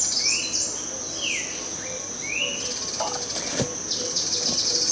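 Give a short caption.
Forest ambience: a steady high-pitched insect drone, with birds calling over it in bouts of short rising whistled notes and fast trills.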